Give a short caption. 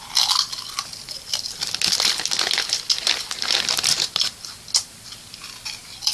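Plastic snack bags crinkling and rustling as they are handled close to the microphone, in irregular bursts of sharp crackling.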